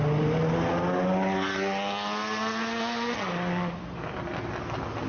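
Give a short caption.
Sports car engines revving hard as the cars accelerate past in traffic: three runs of steeply climbing engine pitch.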